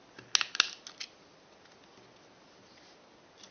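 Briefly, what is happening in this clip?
Noisy hand-held double-sided tape dispenser clicking and rattling as tape is pulled off and pressed down.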